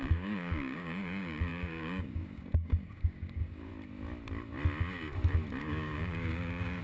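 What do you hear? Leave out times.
Off-road dirt bike engine at race pace, revving up through the gears and falling back over and over as the throttle is opened and shut, with a couple of brief lulls where the throttle is rolled off.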